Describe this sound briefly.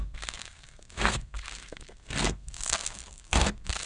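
Crunchy yellow foam-bead slime being squeezed and kneaded by hand, crackling and crunching.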